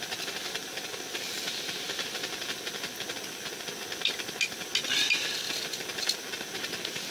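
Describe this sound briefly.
Steady hiss of a gas burner running inside an ice-fishing tent.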